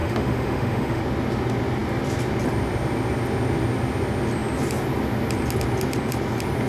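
Steady low hum of room and equipment noise, with a few faint clicks.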